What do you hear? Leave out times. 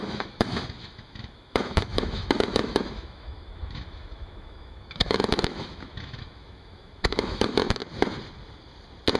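Aerial firework shells bursting one after another.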